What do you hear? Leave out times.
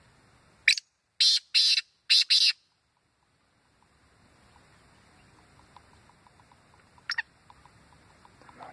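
Black francolin calling.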